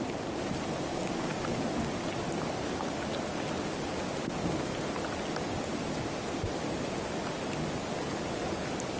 Parve, Neeruti, Valga maakond, Estonia - Soft rain drops over lake
A very faint rain was falling over the surface of the lake. The Zoom H4N Pro mic was held horizontally almost touching the water